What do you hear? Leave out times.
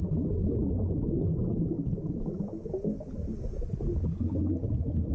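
Underwater bubbling and gurgling heard through a GoPro housing, typical of a scuba diver's exhaled breath bubbles streaming from the regulator past the camera.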